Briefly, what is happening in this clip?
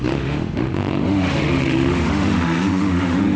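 Dirt bike engines revving, the pitch climbing and dropping again and again as in a race or chase, with the engine sound of several bikes overlapping.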